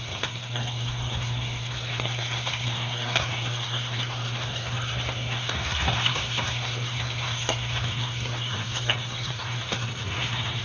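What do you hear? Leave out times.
Dried salted fish (tuyo) frying in oil in a wok, giving a steady sizzle with frequent small pops and crackles.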